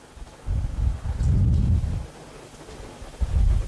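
Muffled low rumbles of air buffeting the microphone, two long ones about two seconds apart, with no speech.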